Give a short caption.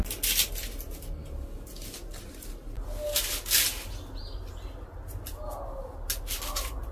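A potted marguerite daisy being handled and turned: a few short rustles of its leaves and pot, over a low steady rumble.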